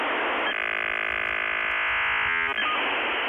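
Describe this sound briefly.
Loud, steady static hiss.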